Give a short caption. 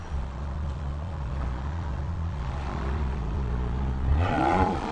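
BMW X6 35i's 3.0-litre turbocharged straight-six, breathing through an Fi valved catback exhaust with a catless downpipe.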